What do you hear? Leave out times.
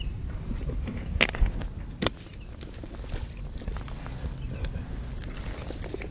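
Bare hands digging and scooping through wet mud at an eel burrow, with a few sharp slaps or clicks.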